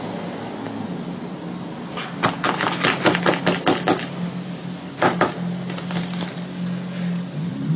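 Quick run of light taps as a small swallow stamp is dabbed on a black ink pad, then a single sharper tap about four and a half seconds in as it is pressed onto the paper.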